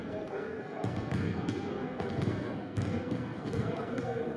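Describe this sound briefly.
Basketballs bouncing on a hardwood gym floor, a string of sharp knocks, over the chatter of voices in a large echoing hall.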